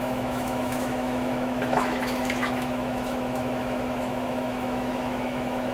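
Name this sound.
safety razor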